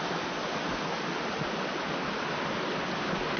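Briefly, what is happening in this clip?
Mountain meltwater rushing steadily, getting gradually louder.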